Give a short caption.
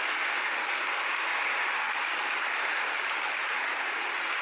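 HO-scale model freight cars rolling past on sectional track, their wheels making a steady, even rolling hiss with no engine sound.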